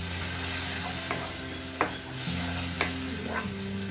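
Wooden spatula stirring a thick tomato and onion masala in a frying pan, the mix sizzling in butter, with a sharp knock of the spatula against the pan about once a second.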